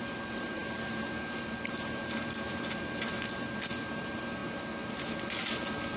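Gold flakes and small nuggets tipped and tapped out of a small plastic scale tray onto a folded sheet of paper: faint scattered ticks and paper rustles, with a short cluster of louder rustling about five and a half seconds in.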